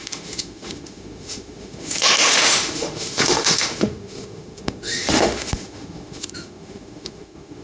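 Handling noise and footsteps as a phone camera is carried across a tiled floor. A short burst of rustling comes about two and a half seconds in, then a few scattered clicks and knocks.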